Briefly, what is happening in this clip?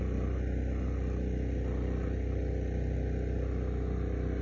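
Predator 212cc single-cylinder four-stroke engine driving a long tail mud motor, running steadily at speed.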